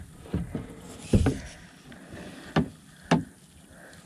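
A few short, sharp knocks and taps on a plastic kayak, about four in all, two of them louder, with a faint steady background between them.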